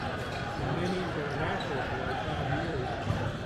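Busy indoor volleyball-tournament din: balls being struck and bouncing on many courts, over a background chatter of many indistinct voices.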